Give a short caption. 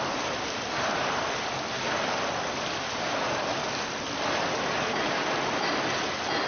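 Steady splashing and pattering of running water, swelling and easing slightly over time.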